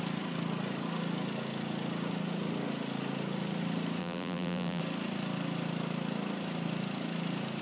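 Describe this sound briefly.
Small gasoline engine of a sewer jetter (pressure washer) running steadily under load, with an even pulsing beat.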